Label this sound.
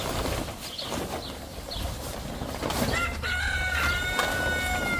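rooster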